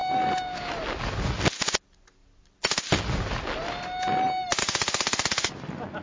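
Full-auto AR rifle firing in rapid, evenly spaced bursts: one right at the start and another about four and a half seconds in, with a high tone that rises and falls between them. The sound cuts out suddenly for about a second around one and a half seconds in.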